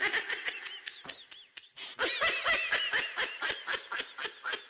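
A baby laughing in quick, high-pitched bursts, in two bouts with a brief pause about two seconds in.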